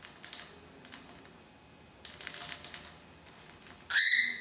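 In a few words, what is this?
cockatiel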